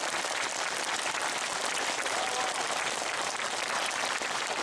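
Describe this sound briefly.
Audience applauding steadily, with a few voices heard briefly over the clapping.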